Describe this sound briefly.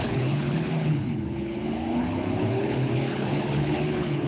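Engine of a lifted off-road pickup truck revving hard and unevenly as it crawls over a rough slope, its pitch rising and falling again and again.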